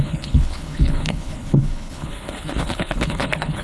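A dove's wing being cut off at the joint: a few soft knocks, then a quick run of small crackling clicks near the end as the wing comes free.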